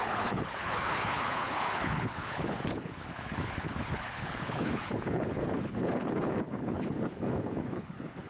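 Wind buffeting the handheld camera's microphone, with handling noise and irregular thumps as the camera is carried out of the truck, and one sharp knock about two and a half seconds in.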